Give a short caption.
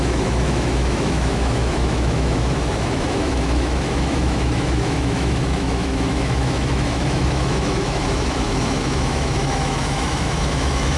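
Boeing 737-800's CFM56 jet engines running at low taxi thrust: a steady rushing drone.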